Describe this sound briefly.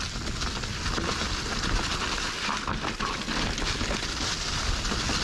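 Specialized Stumpjumper Evo Alloy mountain bike descending fast over a leaf-covered dirt trail: tyres rolling through dry leaves, wind rushing over the mic, and frequent clicks and knocks as the bike rattles over bumps.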